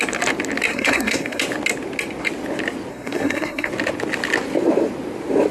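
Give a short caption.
Irregular hard plastic clicks and knocks from the plastic housing of a hang-on aquarium filter being handled and pried at while someone tries to open its top.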